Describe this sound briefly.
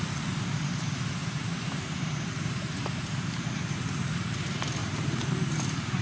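Steady low engine-like rumble, as of a vehicle running nearby, with a few faint clicks over it.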